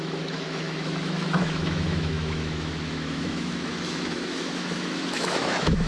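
Kayak running a shallow riffle: steady rushing and rippling of river water around the hull. Near the end comes a louder splash as water sprays up over the bow.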